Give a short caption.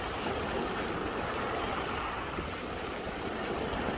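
Sea surf breaking and washing up the sand close by, with wind buffeting the microphone.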